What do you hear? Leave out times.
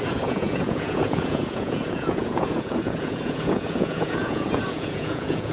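Motorboat engine running steadily at towing speed, under a constant rush of wind and churning water.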